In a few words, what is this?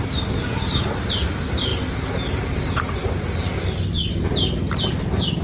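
bird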